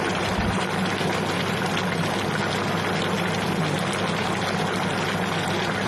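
A pot of jackfruit and pork ribs in coconut milk and water simmering on the stove: a steady bubbling hiss over a low hum. There is a soft knock about half a second in.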